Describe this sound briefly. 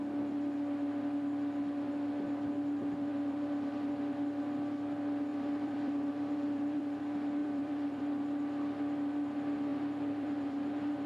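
Motorboat engine running steadily at one even pitch, heard from aboard the boat as it pulls a tube at speed.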